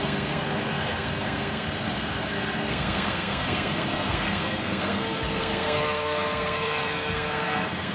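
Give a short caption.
CNC wood router cutting a wood panel: steady machining noise from the spindle.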